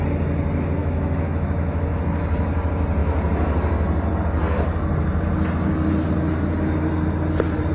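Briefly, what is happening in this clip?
Helicopter in flight.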